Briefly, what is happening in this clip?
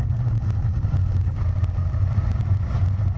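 Traxxas Slash VXL RC truck driving over a gravel driveway, heard from a camera strapped to the truck. A loud steady rumble of tyres and chassis vibration lies under a faint whine from the brushless motor and gears that rises and falls with speed.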